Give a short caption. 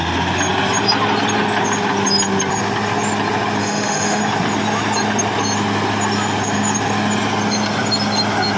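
Caterpillar D6R XL bulldozer's diesel engine working at steady high revs.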